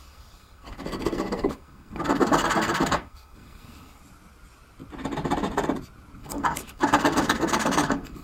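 Swisslos Bingo Lotto scratch card having its coating rubbed off with a small yellow scraper, in about five short bursts of scratching of a second or less each, with short pauses between.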